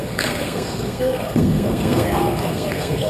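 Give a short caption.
Ice hockey game sounds in a rink: indistinct voices throughout.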